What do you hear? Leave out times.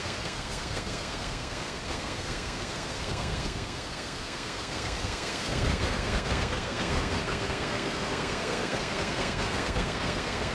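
Steady rushing wind noise on the microphone.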